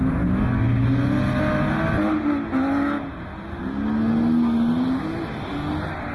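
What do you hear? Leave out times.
BMW E36 325i straight-six engines revving up and down as the cars are held in drifts on wet tarmac, the engine pitch rising and falling again and again over a steady hiss.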